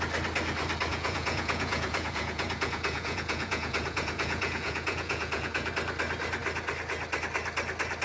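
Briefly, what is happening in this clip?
Tractor engine running steadily under load, driving a Kadıoğlu tractor-mounted walnut tree shaker, with a fast, even rattle from the shaking mechanism.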